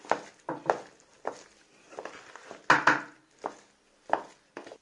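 Wooden stirring paddle (kana) mashing boiled tapioca with masala paste in a metal pot, knocking against the pot about ten times at an uneven pace of roughly two a second, loudest about three seconds in.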